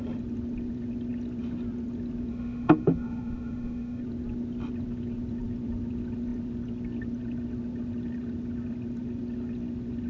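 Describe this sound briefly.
Aquarium filter pump's steady hum and water flow, heard underwater through the camera housing.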